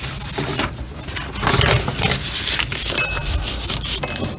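Paper towel rustling as it is spread out over a work mat, with small hobby parts clicking and tapping as they are set down. Two sharp taps a little under two seconds in and just after two seconds are the loudest.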